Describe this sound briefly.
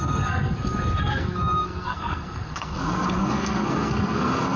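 Hyster forklift reversing.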